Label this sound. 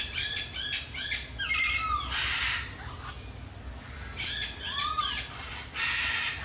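parakeet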